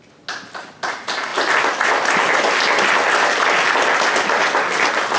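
Audience applauding: a few first claps, then within a second or so a dense, steady round of clapping that thins out near the end.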